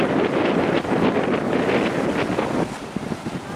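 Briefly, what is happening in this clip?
Wind blowing across the camera microphone.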